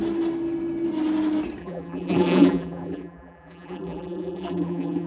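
Homemade CNC plasma table's gantry drive motors whining in steady tones that change pitch and stop and start with each move as the machine draws a test pattern. A louder, noisier burst comes about halfway through.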